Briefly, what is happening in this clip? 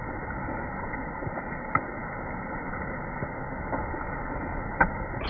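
Steady rushing of a small river's running water, with a few faint clicks.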